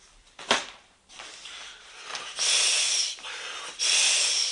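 A man blowing into the valve of a Trekology UL80 inflatable sleeping mat by mouth: two long breaths of air, about a second each, in the second half. A single click about a second in comes before them.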